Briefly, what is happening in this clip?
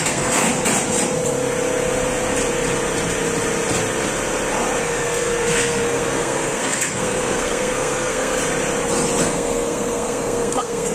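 Richpeace single-head computerized quilting machines running: a steady mechanical whirr from the stitching heads and carriage drives.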